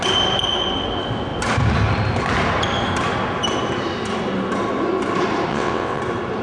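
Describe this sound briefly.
Badminton play in a reverberant sports hall: sharp racket-on-shuttlecock hits, many in quick succession, and short high squeaks of shoes on the wooden floor, over a murmur of voices.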